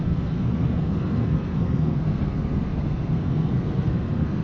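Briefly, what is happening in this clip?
Steady rumble of a PATH PA5 rapid-transit car running at speed, heard from inside the car.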